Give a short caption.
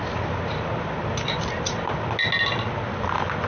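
Metal scissors handled on a wooden table: a few sharp clicks and clinks of the blades.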